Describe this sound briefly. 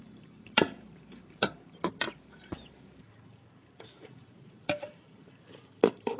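Steel ladle stirring thick chicken karahi gravy in an aluminium pot.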